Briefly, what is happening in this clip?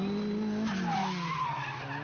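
Two drift cars running hard in tandem: engines at high revs.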